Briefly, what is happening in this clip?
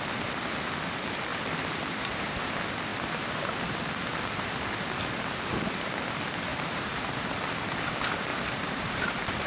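Heavy rain pattering steadily on a tarp, with a few light clicks and taps of metal camp cookware: an aluminium mess tin and a folding metal windscreen being handled.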